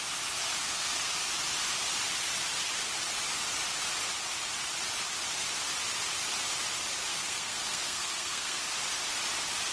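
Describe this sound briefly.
Steady rush of splashing water from a fountain, an even hiss with no breaks.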